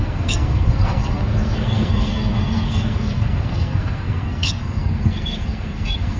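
Birds chirping now and then over a steady low rumble.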